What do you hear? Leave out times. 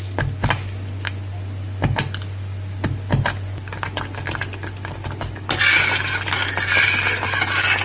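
Thick fruit sauce simmering in a stainless steel saucepan, with scattered soft pops and clicks over a steady low hum.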